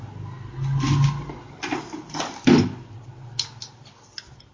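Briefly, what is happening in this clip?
Light clicks and knocks of tools being picked up and handled on a workbench.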